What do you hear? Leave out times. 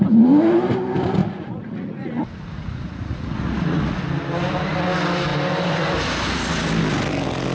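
Rally cars driven hard past one after another: first a Skoda Fabia R5 accelerating through the gears.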